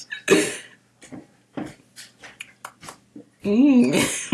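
A boy's wordless vocal noises: a short cough-like burst, then soft mouth clicks, then a wavering voiced sound and more short bursts near the end.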